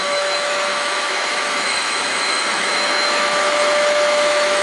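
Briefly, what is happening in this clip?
Ozito wet and dry vacuum switched on.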